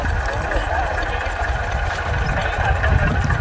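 IMT 539 tractor's three-cylinder diesel engine running while pulling a plough through the soil, heard from some way off as a steady low rumble.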